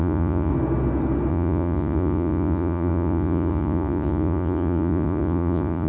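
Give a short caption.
Steady cabin noise inside a Boeing 737 MAX 8-200 in flight: an even drone of its CFM LEAP-1B engines and rushing air, with a thin constant whine above it.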